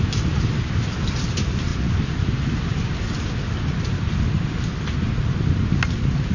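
Steady low rumble of wind buffeting the microphone, with faint scattered crackles and one sharp click about six seconds in.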